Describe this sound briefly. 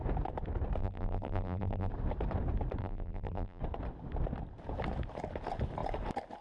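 Grey Andalusian horse cantering fast on a gravel forest track: quick hoofbeats under heavy wind rumble on the saddle-mounted microphone.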